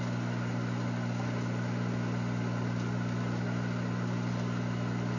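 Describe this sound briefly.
Heat gun blower running steadily on maximum airflow, with a constant low hum and rushing air. It is blowing air at 350 degrees through a wide nozzle onto a soldered Dallas RTC chip to melt the solder on all its pins at once.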